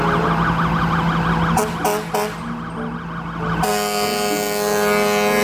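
Fire engine's siren yelping rapidly up and down, then three short horn blasts about one and a half seconds in, and a long steady horn blast from about three and a half seconds in.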